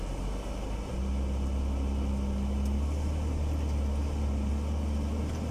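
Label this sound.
car engine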